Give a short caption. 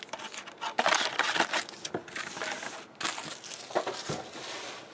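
Trading card box and its 2013 Golden Age packs being handled, with irregular crinkling and rustling of the cardboard and pack wrappers.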